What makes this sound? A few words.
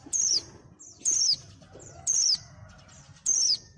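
white-eye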